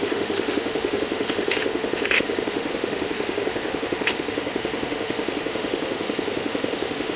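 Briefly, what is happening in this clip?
Steady mid-pitched mechanical hum with a fast, even flutter, with a few light metallic clicks scattered through as the steering column shaft and its nut are worked back into place by hand.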